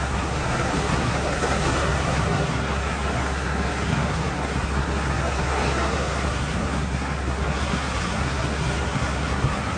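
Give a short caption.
Wind buffeting the microphone over the sea, with the wash of waves and a steady low rumble underneath.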